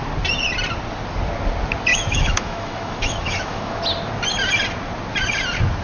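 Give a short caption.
Juvenile gulls calling.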